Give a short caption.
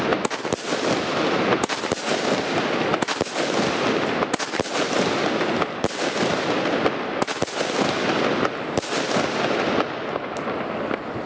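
Gaoo Collider 14-shot firework battery firing.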